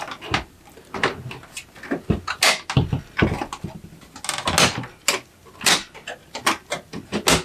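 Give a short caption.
Knocks and clicks from a budget PC case being handled and taken apart: panels and parts knocking against its frame, about a dozen irregular sharp strikes of varying loudness.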